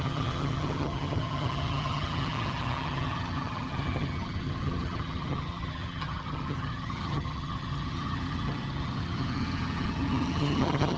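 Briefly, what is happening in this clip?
BMW R1200GS Adventure's liquid-cooled boxer twin running under way, its pitch rising and falling several times with the throttle. Wind noise on the microphone runs under it.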